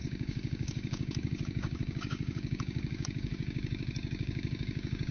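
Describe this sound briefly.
A small engine running steadily, with a few light clicks and knocks over it.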